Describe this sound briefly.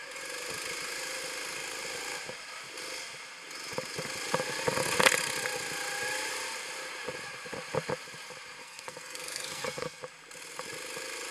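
Go-kart engine running as the kart laps, its pitch rising and falling with the throttle, over steady wind and road noise. Short knocks and rattles from the kart come throughout.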